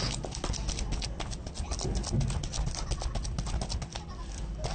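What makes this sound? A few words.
hand mashing food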